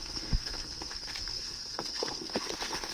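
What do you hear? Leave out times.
Light splashing in shallow marsh water as a traíra strikes at a surface lure, with a few short sharp ticks. A steady high insect buzz runs underneath.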